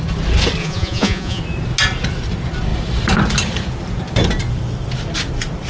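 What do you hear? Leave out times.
Irregular clinks and knocks of a Yardworks reel lawnmower's metal frame and wheels bumping on a glass tabletop as the mower is shifted and turned around.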